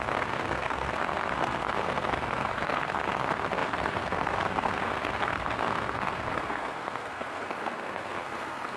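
Steady rain falling, a dense, even patter that softens a little in the last couple of seconds.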